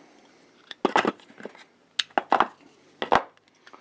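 Steel machinist jack parts being handled in their wooden box: several sharp clinks and knocks as the pieces are lifted, knocked together and set down, the first few about a second in.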